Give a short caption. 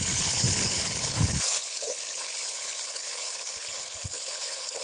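Raw beef chunks sizzling in hot oil as they drop into a metal pot, searing on high heat.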